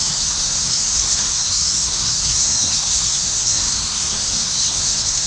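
Steady high-pitched drone of a summer insect chorus, unchanging throughout, over a low rumble of wind on the microphone.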